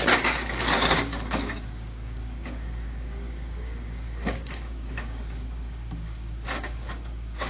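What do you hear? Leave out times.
A hydraulic excavator's engine runs steadily while its log grapple sets logs onto a flatbed truck's bed.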